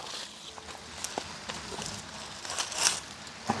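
Soft rustling and shuffling of a person moving about, with a few brief scuffs over a faint outdoor hiss.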